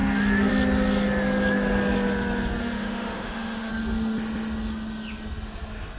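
Electric motors and propellers of two Flex RV-8 60E radio-controlled planes flying overhead: a steady droning hum of several pitches that slowly drops in pitch and fades a little as they pass.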